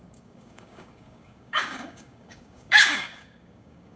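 Small dog barking twice, two sharp barks a little over a second apart, the second louder.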